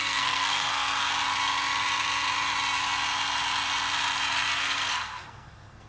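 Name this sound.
heat gun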